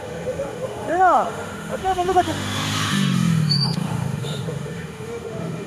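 Men's voices shouting and calling out over stopped road traffic. A motor vehicle engine swells and passes about halfway through, its pitch dropping.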